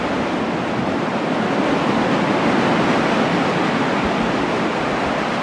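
Shallow sea waves washing up over wet sand at the water's edge: a steady, even rushing.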